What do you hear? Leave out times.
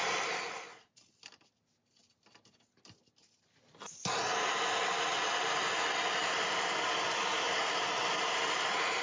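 Handheld butane kitchen torch blowing its flame in a steady hiss as it sears pufferfish fillets.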